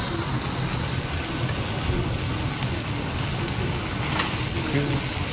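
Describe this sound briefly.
Beef patties sizzling on a flat-top griddle over a steady low kitchen hum, with a few light metal clinks.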